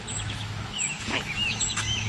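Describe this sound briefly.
Birds chirping in short, gliding calls.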